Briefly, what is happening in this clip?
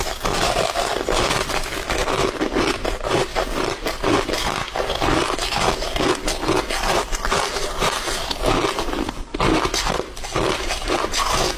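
Close-up crunching and chewing of a chunk of refrozen ice: a dense, continuous run of sharp cracks as the ice breaks and grinds between the teeth.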